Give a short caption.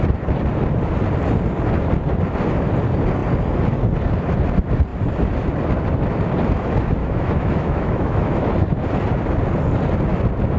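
Loud, steady wind rush on the microphone of a camera riding on a moving motorcycle, with the bike's engine and road noise underneath.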